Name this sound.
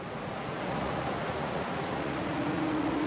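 creek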